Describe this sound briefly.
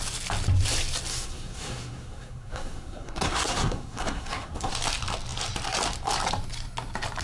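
Hockey card packs being torn open and their foil wrappers crinkled, in repeated bursts of rustling and tearing, with cards handled between them.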